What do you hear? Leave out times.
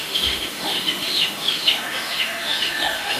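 Chickens clucking.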